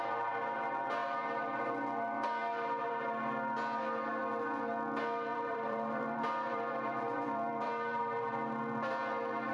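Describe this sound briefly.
Twenty church bells ringing together in full peal, heard from inside the belfry: a dense, unbroken clangour of overlapping strikes over many steady humming tones, holding at an even loudness.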